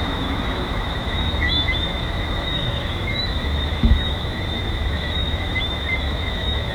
The sounds of Saturday night at Herdmanston Lodge on a quiet(ish) street in Georgetown, Guyana. You can hear an ensemble of crickets mixing with bassy sound systems, distant car horns, and the general buzz of distant activity.
Demerara-Mahaica Region, Guyana, 18 May 2013